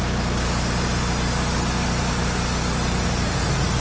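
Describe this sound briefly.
Engine of a Wood-Mizer LT35 portable bandsaw mill running steadily, with a constant hiss over a low engine note.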